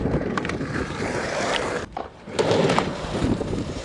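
Skateboard wheels rolling on concrete, with a few sharp clacks. The rolling drops out briefly about two seconds in and then comes back louder.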